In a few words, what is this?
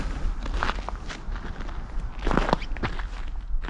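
footsteps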